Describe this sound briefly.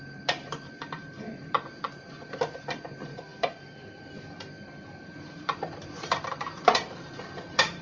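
Metal spatula scraping and clinking against a metal pizza pan as the pizza is worked loose and slid onto a plate.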